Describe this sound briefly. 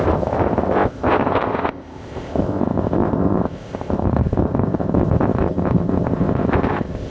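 Surf breaking and washing over a rock shelf, with wind buffeting the microphone; the water noise swells into several louder surges.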